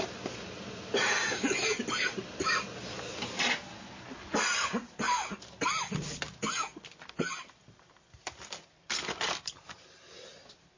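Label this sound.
handling noise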